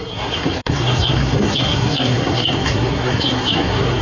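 Chickens calling in a yard: a run of short, high, falling peeps, about two a second, starting just after a sudden break in the sound about a second in.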